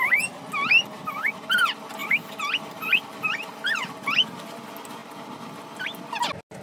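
A domestic animal crying: about a dozen short high-pitched cries, each sliding up in pitch, in quick succession over four seconds, then a single cry near the end.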